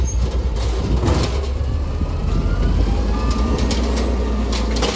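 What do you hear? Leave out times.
Automated side-loader garbage trucks working curbside carts.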